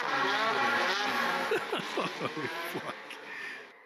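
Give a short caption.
Snowmobile engine revving as the sled rides across a snowy field, fading as it moves off.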